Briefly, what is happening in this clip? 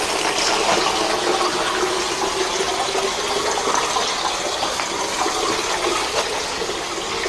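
Small stream trickling and burbling steadily over the sandstone floor of a cave.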